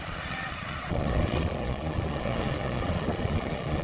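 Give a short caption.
Steady jet whine and rumble from an easyJet Airbus airliner being pushed back by a tug on the apron.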